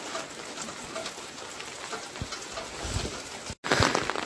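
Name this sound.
rain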